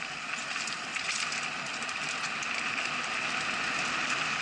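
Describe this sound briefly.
Mountain bike riding fast down a gravel and dirt trail, heard through an action camera's case: a continuous rush of tyre and wind noise with rattling and clicks from the bike.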